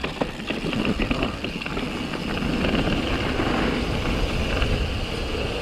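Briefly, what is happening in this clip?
Propain Tyee mountain bike ridden down a rough forest downhill trail: continuous tyre rumble over dirt and roots, with the bike rattling and wind on the microphone.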